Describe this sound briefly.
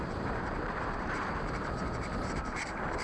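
RC airplane in flight, heard from its own onboard camera: wind rushes steadily over the microphone, and under it the motor and propeller give a faint whine that drifts up and down in pitch.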